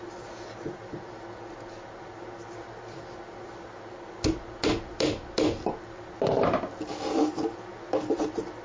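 Small hammer tapping a nail into a cedar board: four quick taps about halfway through, then a rapid cluster of taps and a few lighter ones near the end.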